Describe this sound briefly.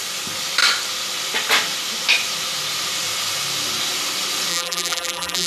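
Metal ladle knocking and scraping against the inside of a pressure cooker while stirring prawn masala, over a faint steady sizzle of the masala frying.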